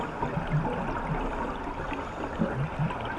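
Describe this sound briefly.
Underwater ambience picked up through a camera housing: a steady crackling hiss.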